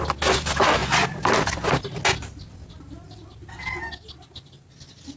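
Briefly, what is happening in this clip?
A clear plastic straightedge handled on plywood sheets: scattered taps, clacks and short scrapes as the ruler is laid down and shifted.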